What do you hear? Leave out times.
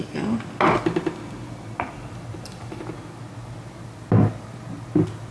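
Light handling noises: a plastic fork scraping and tapping in a styrofoam takeout box of fried rice.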